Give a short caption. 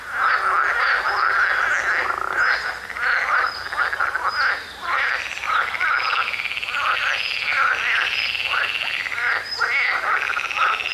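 A chorus of many frogs croaking continuously in rapid, overlapping pulsed calls.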